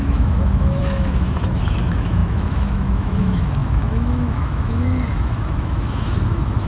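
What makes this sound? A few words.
dove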